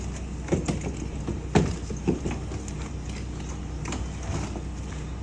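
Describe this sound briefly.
Bags and boxes being shifted and knocked about in a car boot, with several thumps and rustles, over the steady hum of the car's idling engine.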